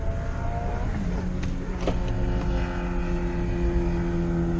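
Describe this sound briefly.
Ford Expedition engine and road noise heard from inside the cabin as the truck drives off.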